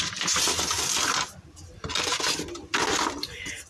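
Thin clear PVC sheet and brown paper rustling and crackling as they are handled and shifted, in two stretches with a short pause in between.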